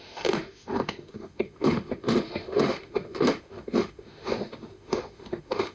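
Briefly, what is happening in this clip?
Close-up chewing and biting of chalky corn starch chunks: a dense, rapid run of crisp crunches.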